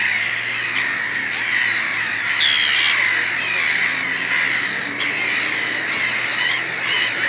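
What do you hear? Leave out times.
A flock of gulls calling continuously overhead: a dense chorus of overlapping harsh calls with no break.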